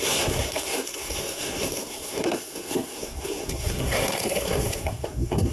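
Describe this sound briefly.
Wind buffeting the microphone in irregular gusts, with a rumble and several stronger surges.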